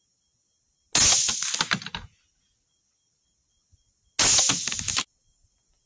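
Two rifle shots about three seconds apart, each a sharp crack trailing off over about a second.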